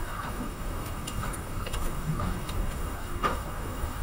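Small metal clicks and ticks from a sewing machine's needle clamp and screw as the needle is set and the screw tightened by hand. A sharper click comes right at the start, then a few faint scattered ones.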